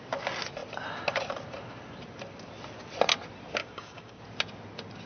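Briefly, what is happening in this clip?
Hands handling and seating a front-axle 4WD actuator in the front differential housing.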